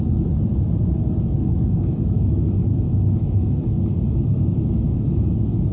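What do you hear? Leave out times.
Jet airliner cabin noise during the climb after takeoff: the steady, deep drone of the engines and airflow heard from a window seat.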